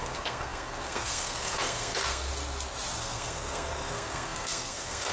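Meat chops hissing and sizzling on the wire rack of an electric grill, with several sharp clicks as a fork knocks against the rack while they are turned.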